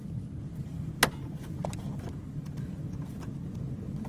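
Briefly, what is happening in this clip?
Sharp clicks and small knocks as a hand works the radiator's drain cap loose.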